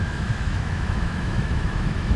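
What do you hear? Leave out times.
Wind rumbling on the microphone of a moving vehicle, over road and passing traffic noise.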